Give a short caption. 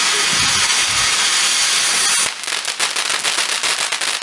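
Small ground firework fountains burning in a fuse-linked chain, hissing steadily as they spray sparks.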